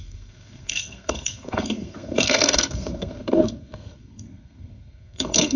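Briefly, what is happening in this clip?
Small hard objects clinking and clattering together, like coins tipped out: scattered clicks.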